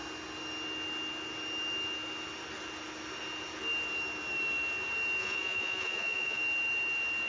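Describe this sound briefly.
Dyson DC01 upright vacuum cleaner running on plush carpet: a steady motor drone with a clear high whine and a lower hum. The lower hum wavers in pitch and the level swells and dips slightly as the vacuum is pushed back and forth over the pile.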